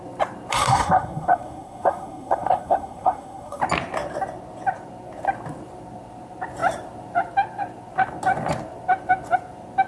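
Young guinea pig making a steady run of short squeaking calls, a few a second, with knocks and scrabbling as it climbs the wire cage; the loudest knock comes about half a second in.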